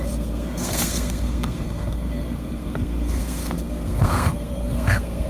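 Embroidery needle and thread being pulled through cloth stretched in an embroidery hoop: a few short rasps, the sharpest about three and a half seconds in with a light knock, over a steady low hum.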